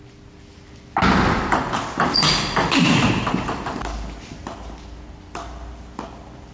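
Table tennis rally: the ball clicking sharply off the paddles and the table, a quick run of hits starting about a second in and thinning out to a few scattered clicks. A steady low hum runs underneath.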